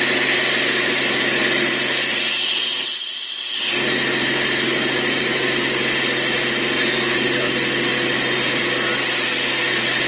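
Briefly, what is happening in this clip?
Helicopter cabin noise picked up by an onboard camera.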